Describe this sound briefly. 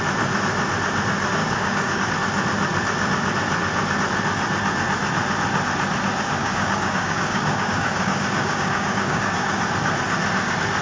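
Generator set's engine starting on its commissioning run.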